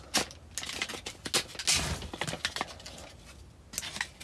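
Rigid plastic clamshell packaging crackling and snapping as a Milwaukee Fastback utility knife blade cuts through it and hands work it apart: a string of separate sharp cracks and crinkles, the loudest about two seconds in.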